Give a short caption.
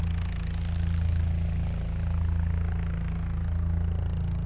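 Helicopter rotor and turbine sound: a steady low throb that beats regularly, with a higher rushing hiss that swells and fades several times.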